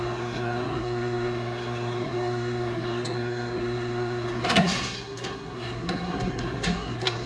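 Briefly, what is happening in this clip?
Steady machine hum, made of several tones, from a hydraulic U-bolt bender's power unit running.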